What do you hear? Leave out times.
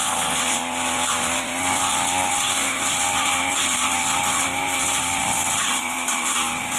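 Backpack brush cutter engine running steadily at high speed while its metal blade cuts through light grass and weeds, with irregular swishes of cutting over the engine's note.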